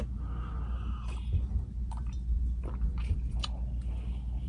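Mouth sounds of a man sipping coffee from a stainless steel tumbler: a few faint, short clicks and slurps over a steady low hum.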